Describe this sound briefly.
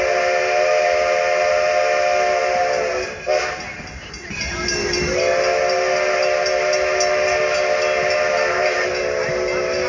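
Steam locomotive's chime whistle sounding several notes at once in the grade-crossing signal: long, long, short, long.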